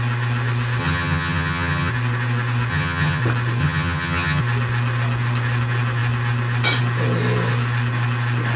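A steady low hum throughout, with a few soft clicks and one sharp clink of a fork against a plate about six and a half seconds in.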